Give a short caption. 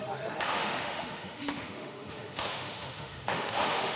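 Badminton rally.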